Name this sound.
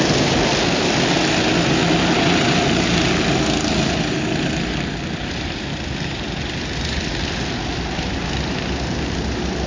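go-kart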